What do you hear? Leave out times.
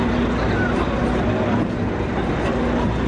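Steady low drone of a bus engine idling close by, amid street traffic.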